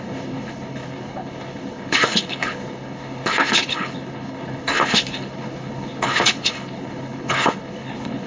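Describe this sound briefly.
Kitchen knife slicing yellow potatoes on a plastic cutting board.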